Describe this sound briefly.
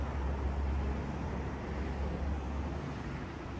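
City street traffic noise.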